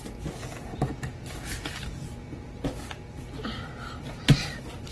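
A sheet of A4 paper being folded by hand: faint rustles and soft taps as a corner is folded over and the crease pressed flat, with one sharper tap about four and a half seconds in.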